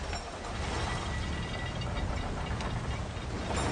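Massive ornate gate doors grinding open, a loud, steady low rumble.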